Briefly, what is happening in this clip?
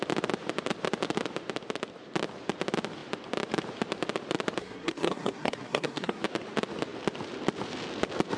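Aerial fireworks firing in a rapid, unbroken barrage, with many bangs following close on one another.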